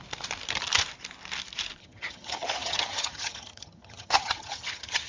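A sheet of parchment paper crinkling and rustling as it is handled and laid over the board, in irregular bursts with short pauses about one and a half and three and a half seconds in.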